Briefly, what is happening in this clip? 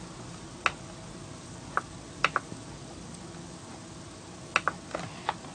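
Computer mouse clicking: about a dozen short sharp clicks, several in quick pairs, over a faint steady hum.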